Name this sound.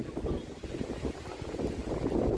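wind noise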